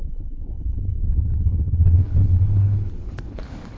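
A loud, low rumble that wavers in strength, muffled at first and opening up into a brighter hiss about two seconds in.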